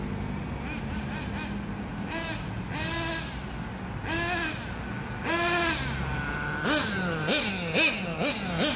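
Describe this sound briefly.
Team Magic B8JR 1/8-scale nitro buggy engine revving up and down as the car is driven, with a string of sharp throttle blips.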